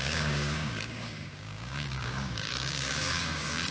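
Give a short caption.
Several dirt bike engines running and revving on the track, their pitch rising and falling again and again as the riders work the throttle.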